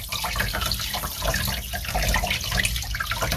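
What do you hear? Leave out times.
Kitchen sink spray head running steadily, water spraying over a frog held in the hands and splashing into a plastic tub.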